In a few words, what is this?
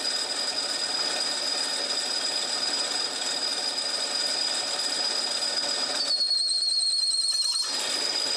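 metal lathe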